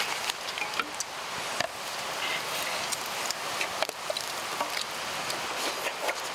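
A wok of water boiling over a wood fire with large sea snails in it: a steady bubbling hiss peppered with many small pops and crackles.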